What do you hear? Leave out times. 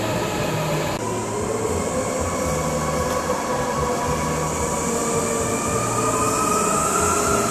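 Several go-karts lapping an indoor track, their motors whining steadily and gliding up and down in pitch as they speed up and slow down through the corners.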